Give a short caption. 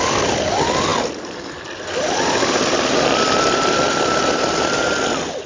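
Drift kart's engine revved hard and held, over and over in about seven runs with short let-offs.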